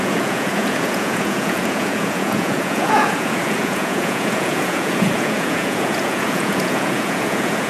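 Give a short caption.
Steady rushing of river rapids, with a few short sharp splashes or knocks.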